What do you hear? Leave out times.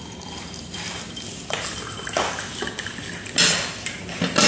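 Hot water poured faintly from a kettle into a glass mug.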